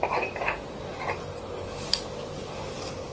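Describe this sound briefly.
Quick run of hard clicks and clinks of plastic and metal parts as an LED ring light is handled and fitted around a stereo microscope's objective.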